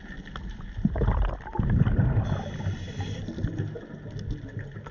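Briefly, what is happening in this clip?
Scuba diver breathing through a regulator, heard by an underwater camera.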